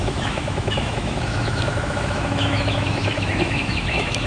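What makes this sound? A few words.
birds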